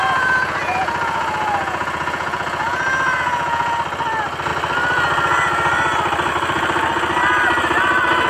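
Single-cylinder diesel engine of a BST Shakti 130 DI power tiller running steadily with a rapid, even chugging pulse as the tiller drives along. Voices call out over it.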